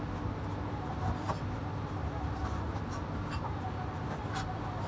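Hiroshi Kato gyuto chef's knife slicing through raw meat, the blade tapping sharply on a plastic cutting board three times, over a steady background hum.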